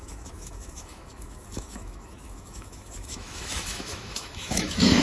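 Metal blade scraping dried callus off a heel: a faint, dry scratching with scattered small clicks. A louder sound comes in near the end.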